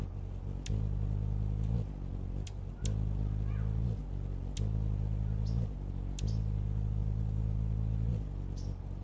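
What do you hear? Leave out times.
Anna's hummingbird hovering.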